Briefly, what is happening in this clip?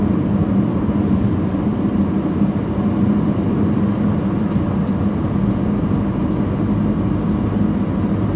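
Car driving at steady speed: an even drone of tyre, road and engine noise with a steady low hum.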